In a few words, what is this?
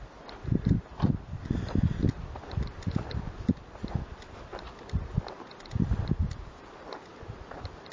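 river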